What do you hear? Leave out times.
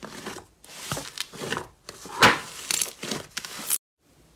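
Hands squeezing and pressing crunchy slime, giving a run of uneven crackles, crunches and pops, among them foam-bead slime (floam) pressed flat in a bowl.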